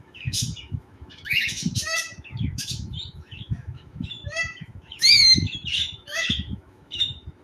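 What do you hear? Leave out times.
Cockatiel chicks calling: a steady run of short chirps and squawks, a few of them markedly louder, with a faint low muffled noise underneath.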